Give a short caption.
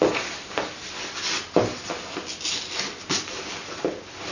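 Cloth nappy being put on and fastened by hand: irregular fabric rustling and soft handling taps as the nappy is wrapped, tucked and closed at the waist.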